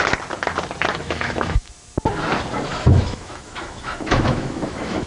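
Crowd noise with many sharp knocks that cuts off abruptly. About two and a half seconds in comes a single heavy thump, the loudest sound, followed by fainter knocks and rustling.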